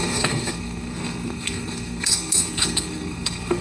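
A sheet of paper being folded and creased by hand: soft rustling with scattered crisp crackles, the two sharpest about two and a half seconds in.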